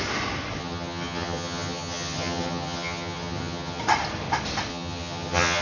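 Metal bottle bodies clinking and scraping against one another as they are handled and sorted, with several sharp clinks in the second half, over a steady hiss of factory background noise.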